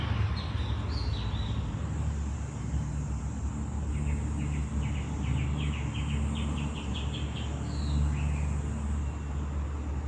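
Steady low rumble of road traffic with a small bird chirping over it, including a quick run of short repeated chirps in the middle.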